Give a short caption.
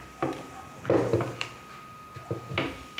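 Metal clunks and clicks of coil spring compressor clamps knocking against a car strut's coil spring as they are fitted on, in a handful of separate knocks.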